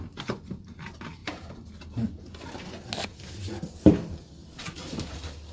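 Irregular clicks, scrapes and knocks of clay and plastic plant pots and floor clutter being shifted and poked, with one sharp knock about three and a half seconds in.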